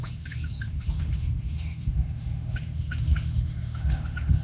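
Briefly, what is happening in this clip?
Chickens and other birds giving alarm calls at a snake.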